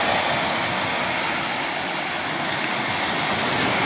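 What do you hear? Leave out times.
Diesel multiple-unit passenger train running away along the track, its rumble slowly fading into the distance.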